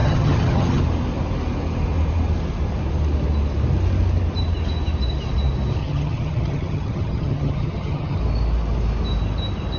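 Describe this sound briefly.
City street traffic.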